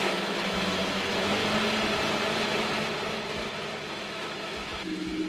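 Countertop blender motor running steadily at speed, whirring through boiled potatoes, butter and salted egg yolks to blend them into a mash.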